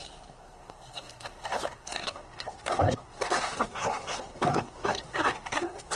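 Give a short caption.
Irregular clicks, light knocks and short scrapes of a metal instrument plug-in and its sheet-metal cover being handled on a wooden workbench.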